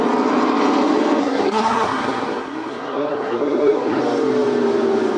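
Several World Superbike racing motorcycles at high revs as a pack passes, their engine notes sliding down in pitch as they go by. The sound changes abruptly about one and a half seconds in, when a different group of bikes is heard.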